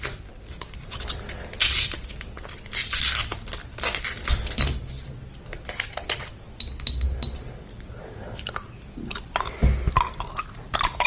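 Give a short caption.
Hubba Bubba bubble gum being chewed, a run of irregular clicks and smacks at uneven intervals.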